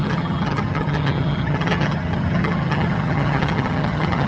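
JCB mini excavator's diesel engine running steadily while the machine tracks and turns, its note changing about two and a half seconds in. A few short high beeps sound over the first couple of seconds.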